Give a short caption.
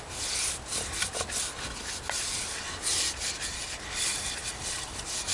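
Bare hands rubbing boiled linseed oil into a wooden walking stick: a run of quick hissing strokes, with a few sharp clicks of hand against wood.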